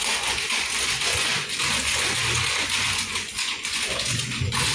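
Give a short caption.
Thin plastic bag crinkling and crackling in the hands as a rubber band is wound around it to tie it shut.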